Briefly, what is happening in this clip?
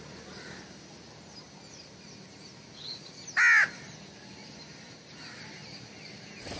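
House crows at feeding dishes.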